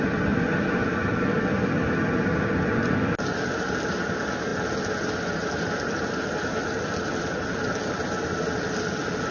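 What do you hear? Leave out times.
Meat skewers sizzling on a griddle pan over a camping stove.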